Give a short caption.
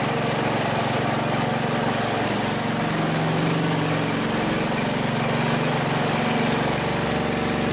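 1969 Chevy Malibu's engine running steadily.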